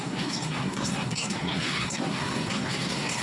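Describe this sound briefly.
A dog's faint noises at low level: irregular short soft rasps with a few brief high squeaks.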